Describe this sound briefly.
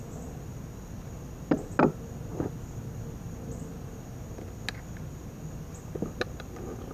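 PVC pipe fittings being pushed and knocked together as a glued joint is seated.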